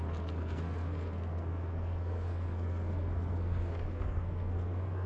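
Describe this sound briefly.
A steady low motor drone.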